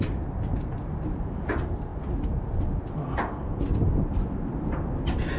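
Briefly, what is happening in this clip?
Box truck running, a steady engine and road noise with a low hum.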